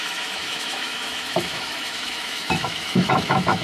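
Venison tenderloin sizzling steadily in a hot cast iron skillet. About three seconds in, a brief run of louder, short pitched sounds rises over the sizzle.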